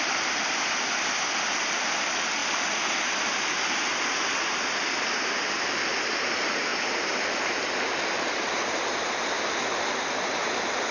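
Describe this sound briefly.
Flowing water rushing steadily, with a faint, steady high-pitched tone or two above it.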